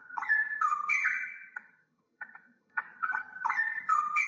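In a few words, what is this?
bulbul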